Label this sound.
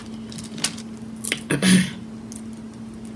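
crab shell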